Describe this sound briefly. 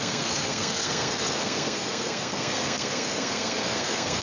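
Steady rush of a stream running over rocks, with scattered crinkles and rustles of woven plastic sacks being handled and stacked.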